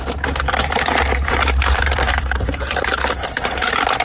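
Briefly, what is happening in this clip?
A cardboard figure box and its clear plastic packaging being crushed under sneakers: continuous crunching and crinkling, with dense crackles as the foot stamps and grinds.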